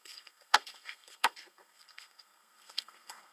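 Basketball being dribbled on a concrete court: sharp bounces under a second apart, a pause of about a second and a half, then two more bounces.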